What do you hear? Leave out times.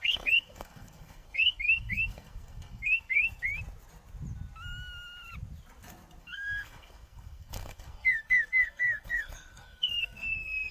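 Male common iora (cipoh) singing: clear whistled notes, some in quick runs of three or four short falling whistles, others single rising-and-falling whistles, with short pauses between phrases. A few brief rustling noises come in between the notes.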